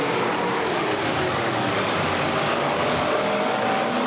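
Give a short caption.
Dirt late model race cars running flat out on a dirt oval, their V8 engines rising and falling in pitch as the cars pass.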